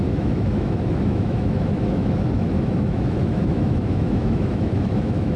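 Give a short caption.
Boeing 737-500 cabin noise through takeoff: the CFM56-3 turbofans running at takeoff thrust with runway rumble as the jet accelerates, lifts off and climbs. A loud, steady, low noise with a faint hum.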